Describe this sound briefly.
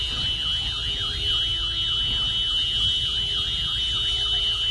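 Car alarm going off: a steady piercing high tone with a fast warbling up-and-down wail beneath it.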